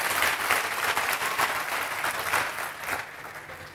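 Congregation applauding, the clapping dying away about three seconds in.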